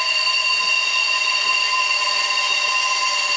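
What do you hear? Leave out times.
Rhaetian Railway narrow-gauge train's wheels squealing on a tight curve of track.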